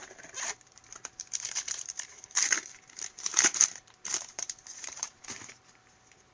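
Foil wrapper of a 2012 Bowman Platinum baseball card pack being crinkled and torn open by hand: a run of irregular crackles lasting several seconds, after a single sharp click at the start.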